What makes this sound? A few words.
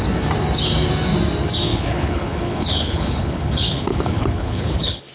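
bird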